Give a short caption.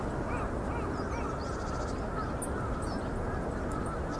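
A chorus of many birds calling.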